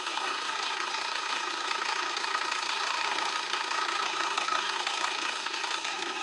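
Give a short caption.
Benchtop electric scroll saw running and cutting through a wooden board, its blade stroking up and down in a fast, steady rhythm.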